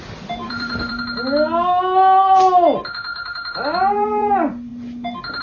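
A phone alarm ringing in repeated bursts of one steady tone, broken twice by a person's long whining groan that rises and falls in pitch.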